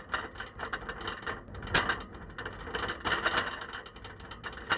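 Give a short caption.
A camera rattling and knocking loose in a bicycle basket as the bike rides along a path.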